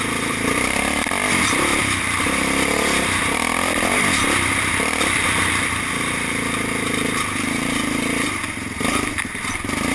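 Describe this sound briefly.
Yamaha Raptor 660R quad's single-cylinder four-stroke engine under way, its pitch rising and falling as the throttle is worked on and off, with scattered knocks and rattles.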